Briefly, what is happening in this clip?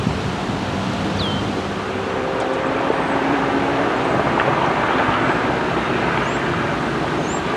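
EMD GP9 diesel locomotive, its V16 two-stroke engine running, approaching at the head of a long freight train, with steady wind noise on the microphone.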